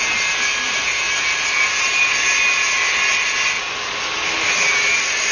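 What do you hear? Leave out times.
Tubular centrifuge running at speed.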